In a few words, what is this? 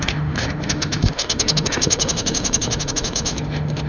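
hand tool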